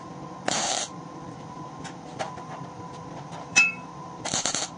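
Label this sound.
spray paint can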